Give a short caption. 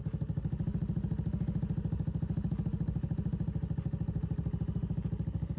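Yamaha All New NMAX's single-cylinder 155 cc engine running through an aftermarket R9 Alpha exhaust: a steady idle.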